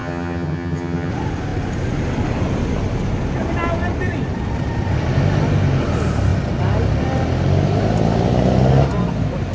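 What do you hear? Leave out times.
A motor vehicle engine running nearby.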